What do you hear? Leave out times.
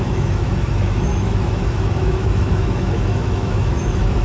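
Steady background noise, a low hum under an even hiss.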